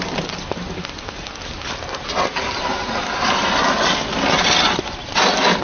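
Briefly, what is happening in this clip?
Metal baking trays scraping and clanking on the stone floor of a wood-fired brick oven as they are pushed in with a long-handled hook, over the crackle of the wood fire.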